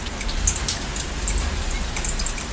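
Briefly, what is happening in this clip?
Tarot cards being handled, with faint scattered clicks and light card-on-card slides as one card is moved behind another, over a low steady hum.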